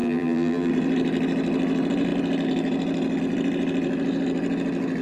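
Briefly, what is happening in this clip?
Simulated V8 engine sound from an ESS-One sound module in an RC crawler, played through its small onboard speaker.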